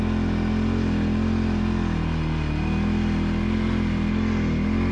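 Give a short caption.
ATV engine running under way, its pitch rising and falling with the throttle.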